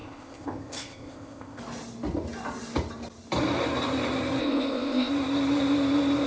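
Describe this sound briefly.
A few knocks and clatter of kitchenware.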